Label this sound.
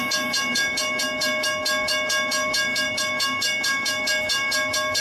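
crossing bell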